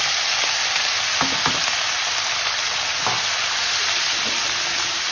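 Chopped radish leaves and radish pieces sizzling steadily in hot spiced oil in a nonstick kadhai as they are stirred with a steel spatula, with a few light knocks of the spatula against the pan about one and three seconds in.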